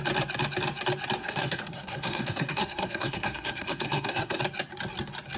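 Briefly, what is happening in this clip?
Wire balloon whisk beating egg-yolk mayonnaise in a plastic bowl: a fast, continuous run of clicking and scraping as the wires strike and rub the bowl.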